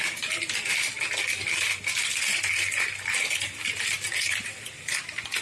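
Perforated steel spatula scraping and clinking against a metal kadhai in a quick, dense run of scrapes and taps as cooked semolina dough is stirred and mixed.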